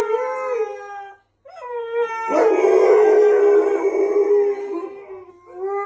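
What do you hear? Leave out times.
Two Alaskan Malamutes, an adult and a puppy, howling together.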